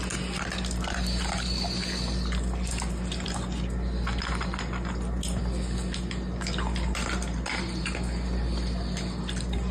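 A dog chewing and crunching dry kibble from a stainless steel bowl, in irregular bites.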